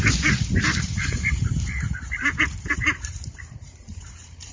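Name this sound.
duck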